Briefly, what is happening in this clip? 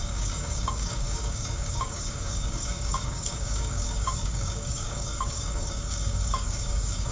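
Monark pendulum cycle ergometer being pedalled against its friction belt at 0.5 kp: a steady whirring hiss from the flywheel.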